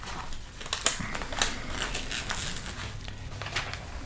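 Clear plastic protective film on a diamond painting canvas crinkling faintly in irregular crackles as it is lifted and pressed back down by hand to push out trapped air.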